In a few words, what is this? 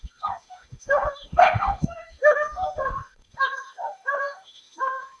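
dog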